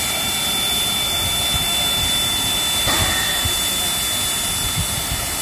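Steady hiss of steam from an NZR Ab-class 4-6-2 steam locomotive standing in steam, with a thin high tone over it and an irregular low rumble underneath.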